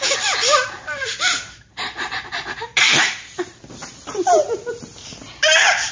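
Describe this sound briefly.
A toddler laughing hard in long runs of belly laughs, broken by short pauses.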